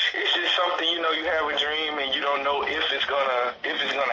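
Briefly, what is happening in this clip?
Speech only: a man talking steadily.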